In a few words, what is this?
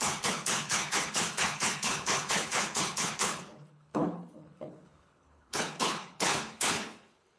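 hammer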